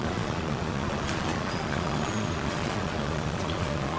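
Steady low rumble of background noise with a few faint clicks.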